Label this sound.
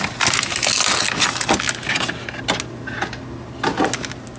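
plastic packaging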